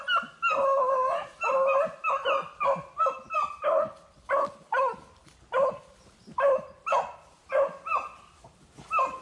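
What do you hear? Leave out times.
Beagles barking and baying in quick runs of cries, hounds giving tongue as they run a rabbit.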